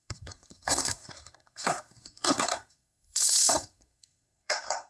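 A series of short clicks and clatters from a clear plastic display stand and a diecast model airliner being handled and fitted together on a wooden tabletop, with a longer scraping rasp a little past halfway.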